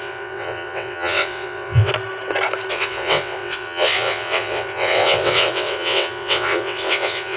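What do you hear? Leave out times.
Hands working a leather wrap with thin lacing cord: many short scratchy rustles and clicks as the cord is drawn through and around the leather, with a few soft knocks of the wooden stick against the work surface.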